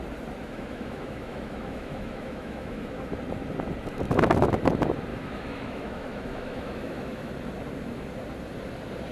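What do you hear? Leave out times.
Road and engine noise inside a moving car's cabin: a steady rumble and hiss.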